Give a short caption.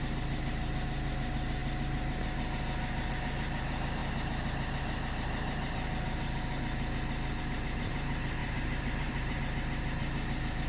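Car engine idling steadily.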